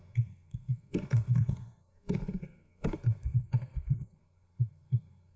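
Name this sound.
keyboard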